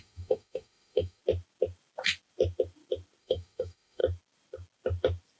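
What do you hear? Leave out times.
Stylus tip tapping and clicking on an iPad's glass screen during handwriting.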